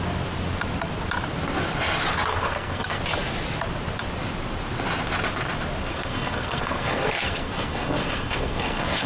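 Pages of an old newsprint magazine being turned and handled: dry paper rustling with small clicks, loudest near the end as the next issue is brought up.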